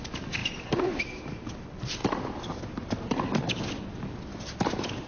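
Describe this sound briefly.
Tennis rally.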